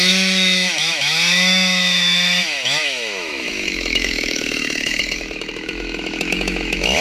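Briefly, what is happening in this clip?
Stihl 064 two-stroke chainsaw revving hard in repeated bouts.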